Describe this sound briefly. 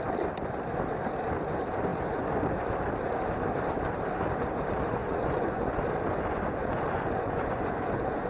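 Road bicycle ridden fast in a racing bunch: steady wind rush over the handlebar camera's microphone mixed with tyre noise on the asphalt, with a few sharp clicks from the bike.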